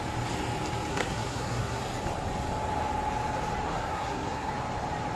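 Steady city-street background noise with a constant hum running through it, and a faint click about a second in.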